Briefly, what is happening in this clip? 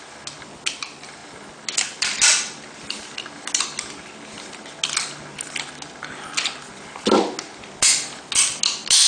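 Rock Island Armory 1911 .45 ACP pistol being handled and put back together by hand: over a dozen irregular metallic clicks and clacks of the slide, frame and parts.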